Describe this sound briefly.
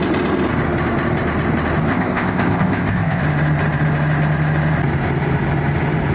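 Truck-mounted water-well drilling rig's engine running steadily as the rig's mast is raised upright.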